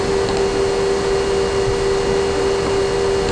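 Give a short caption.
Steady electrical hum held at one pitch.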